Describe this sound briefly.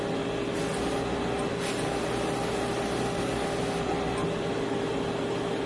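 Small electric motor humming steadily with a constant tone.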